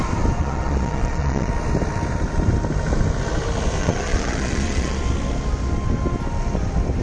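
Force Gurkha 4x4s driving past one after another on a snowy road: a steady engine drone and tyre noise with a heavy low rumble.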